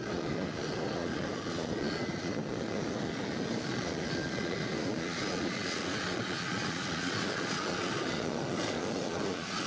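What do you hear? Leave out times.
Boeing 747-400's four Pratt & Whitney PW4056 turbofans running as the jet taxis past close by.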